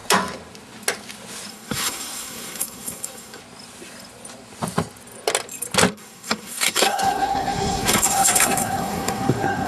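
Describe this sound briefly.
Keys jangling and scattered clicks.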